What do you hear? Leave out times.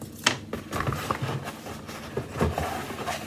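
Cardboard mailer box being torn open.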